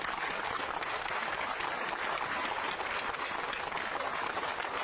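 A crowd applauding: many hands clapping steadily.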